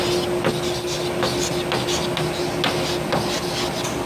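Chalk writing on a blackboard: a run of about eight sharp, irregular taps and short scratches as the chalk strikes and drags across the board.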